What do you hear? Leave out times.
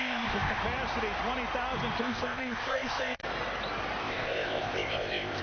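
A basketball arena crowd cheering and yelling continuously.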